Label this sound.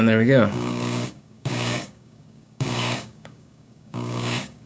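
electric motor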